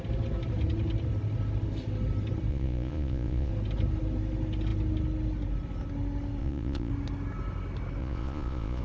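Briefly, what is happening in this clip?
Construction machine's engine running steadily, heard from inside its cab, with a whine that slides up and down in pitch as the machine works and a few sharp clicks.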